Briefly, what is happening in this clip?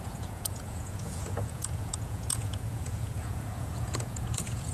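A few short, sharp clicks over a low steady rumble: the bullpup PCP air rifle being handled on its bench rest.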